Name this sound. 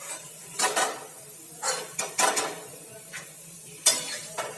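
spoon and pan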